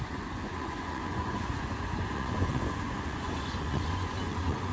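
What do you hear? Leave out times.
Diesel engines of hydraulic excavators and dump trucks running together in a steady low rumble, with a faint steady whine above it.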